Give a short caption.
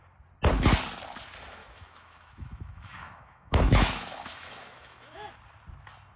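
Gunshots on an outdoor shooting range.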